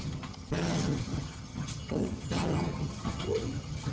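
Handling knocks at a lectern as a glass bottle and drinking glass are picked up and moved: one loud thump about a second in, then a few softer knocks.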